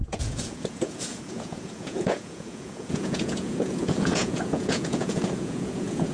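Several short, sharp clicks and knocks over faint background noise, the loudest about two seconds in.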